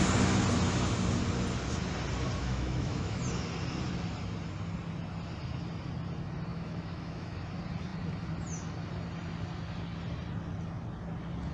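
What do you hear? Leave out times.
City bus drives past close by.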